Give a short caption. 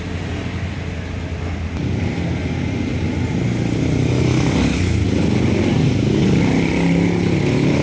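Street traffic.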